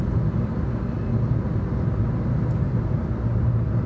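Maruti Vitara Brezza cruising steadily at about 60 km/h and just under 2,000 rpm, heard from inside the cabin: a steady low engine hum mixed with road and tyre noise.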